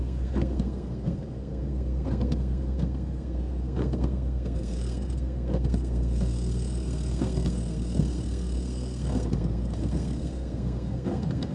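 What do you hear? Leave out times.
Car driving through floodwater in heavy rain, heard from inside the cabin: a strong low rumble of water and road noise with rain beating on the car and irregular swishes.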